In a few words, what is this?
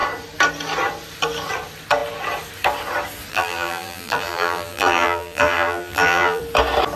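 spatulas on griddle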